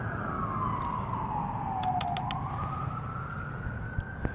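Emergency-vehicle siren in slow wail: its pitch falls over about two seconds, then rises again. A few faint clicks come about halfway through.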